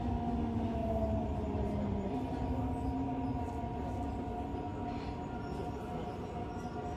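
Running sound of a Yokohama Blue Line 3000A subway car with Mitsubishi GTO-VVVF inverter control, heard from inside the car: the motor and inverter whine glides steadily down in pitch over the rumble of the wheels as the train slows. About two seconds in, one low tone jumps up in pitch, an inverter mode change.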